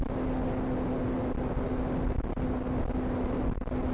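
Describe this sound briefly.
A foam FPV model plane's motor and propeller running in flight, heard through its onboard camera: a steady drone under heavy wind rush on the microphone.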